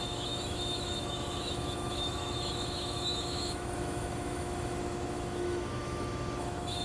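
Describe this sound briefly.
Router mounted in a router table running steadily at speed, its straight bit cutting a quarter-inch groove in hardwood stock pushed along the fence. A steady whine sits over the cutting noise, and a higher whine comes and goes several times as the load on the bit changes.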